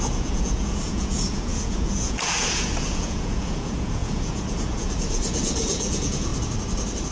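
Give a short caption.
Pencil scratching on drawing paper in faint stretches of strokes.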